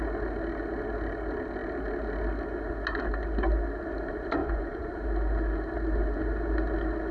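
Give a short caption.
Bicycle rolling along a paved trail with the camera mounted on the bike: steady tyre and road noise with wind rumbling on the microphone.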